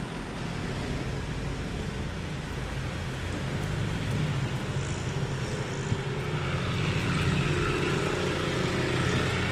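Car engine and tyre noise heard from inside the cabin while driving, a steady drone that grows louder over the second half.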